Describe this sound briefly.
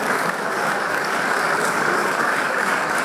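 Audience applauding: a steady, sustained round of clapping from a hall full of people.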